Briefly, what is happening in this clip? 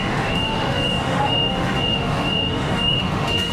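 Nanchang Metro Line 2 train heard from inside the carriage: a steady rumble with a constant hum.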